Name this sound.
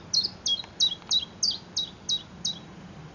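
warbler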